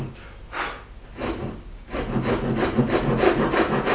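Japanese pull saw cutting into a wooden board: a few slow, light strokes to start the kerf, then steady, rapid sawing strokes, about four a second, from about two seconds in.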